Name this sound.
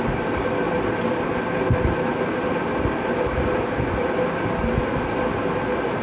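drone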